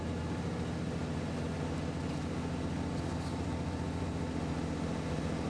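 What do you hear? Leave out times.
Cabin sound of a JR KiHa 40 series diesel railcar pulling away and gathering speed.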